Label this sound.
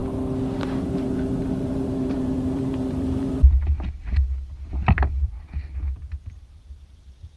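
motor hum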